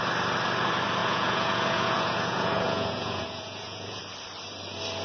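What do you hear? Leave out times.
Small gasoline engine of a portable air compressor running steadily at a constant speed.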